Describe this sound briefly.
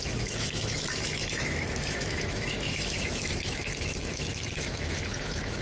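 Water running from an outdoor tap and splashing onto wet, muddy ground, with many small drips and splashes.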